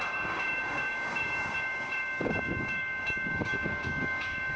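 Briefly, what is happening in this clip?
Level-crossing warning bell ringing steadily with rapid repeated strokes while the gates are down.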